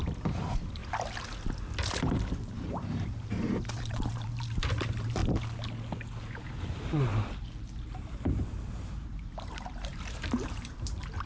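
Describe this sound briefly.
Irregular knocks and clatters on a fishing kayak, about a dozen sharp hits spread through.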